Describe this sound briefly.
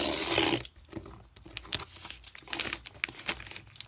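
Black plastic wrapping and packing tape on a cardboard parcel being crinkled and torn open by hand, in irregular rustles and crackles.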